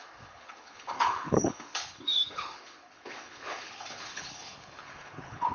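A metal-framed glass door being pushed open, with a clunk and short high squeaks about a second or two in.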